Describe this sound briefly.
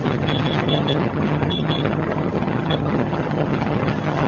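Wind rushing over the microphone of a motorcycle at speed, with the Yamaha MT-15's single-cylinder engine running under it as the bike is ridden at 65 to 85 km/h in fourth and fifth gear.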